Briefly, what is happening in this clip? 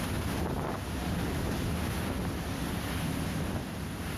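Wind buffeting the microphone over the rush of sea and wake along the side of a boat under way, with a low rumble of its engine underneath.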